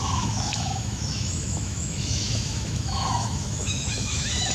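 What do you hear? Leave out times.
Animal calls: a few short calls over high chirping, with a steady low hum underneath.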